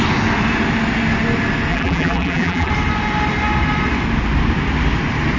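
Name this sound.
traffic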